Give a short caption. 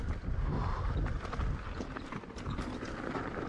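Wind rushing over the camera microphone, with a low rumble and scattered clicks and rattles from an electric mountain bike riding over a stony track.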